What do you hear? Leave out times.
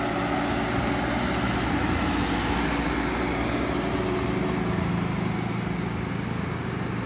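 Diesel engines of light trucks passing one after another on a steep hill road: a steady engine drone that swells as each truck comes close.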